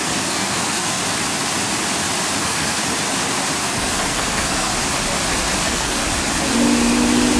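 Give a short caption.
Wide waterfall pouring into a pool, a loud steady rush of water.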